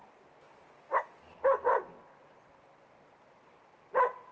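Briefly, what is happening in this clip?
Dogs giving play barks while tussling over a stick.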